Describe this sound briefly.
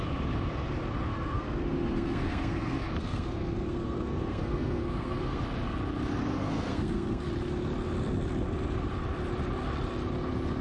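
A motor vehicle's engine running under way, its note rising and falling, over a continuous heavy rumble.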